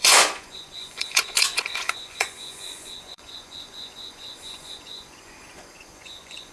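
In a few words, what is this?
air rifle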